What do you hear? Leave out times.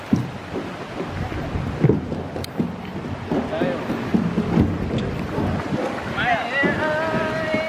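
Steady rush of a forest creek with wind buffeting the microphone and scattered footstep knocks.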